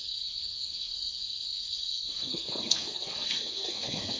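Insects buzzing steadily at a high pitch. From about halfway, a hooked snakehead thrashes and splashes in the shallow water at the bank, with one sharp click about three seconds in.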